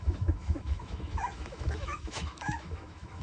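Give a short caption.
Young golden retriever puppies whimpering and squealing: several short calls.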